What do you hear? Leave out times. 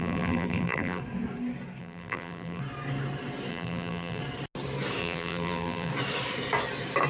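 Grated carrots cooking in a pot, stirred and scraped with a spoon, under a steady sizzle. About eight sharp clinks of the spoon against the pot's side ring out through it.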